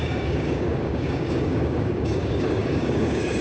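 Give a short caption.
A train rolling past with a steady rumble, its wheels squealing in high tones for stretches and clicking now and then over the rail joints.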